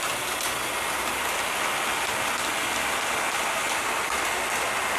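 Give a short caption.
Model train, a red class 220 diesel locomotive hauling coaches, rolling past on the track.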